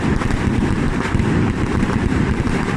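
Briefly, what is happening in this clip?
Firecrackers going off in a continuous, dense crackle of rapid bangs that does not let up.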